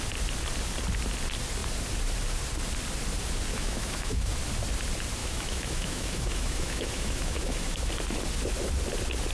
Thorndon, Eye, Suffolk UK - decaying tree
Ganderwick is a small patch of woodland which in Celtic times was a lake with ferry crossing. This woodland is a haven for wildlife amidst vast industrial monocrops. Here is a vast tree in decay busy with hidden life.
Stereo pair Jez Riley French contact microphones + SoundDevicesMixPre3